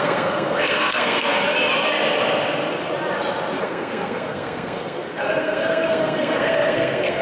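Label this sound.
shouting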